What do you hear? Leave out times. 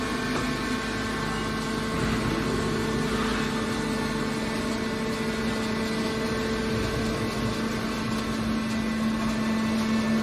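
Hydraulic scrap metal baler's power unit running with a steady hum.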